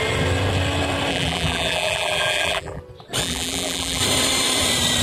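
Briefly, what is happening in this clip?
Electric motors of a Huina remote-control excavator whining as the boom and bucket work, the pitch rising and falling as the arm moves.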